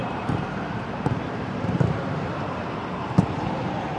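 Steady outdoor stadium ambience with a few sharp thuds of footballs being struck on the pitch, about three in all.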